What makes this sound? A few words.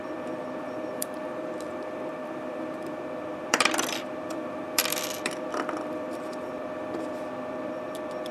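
metal parts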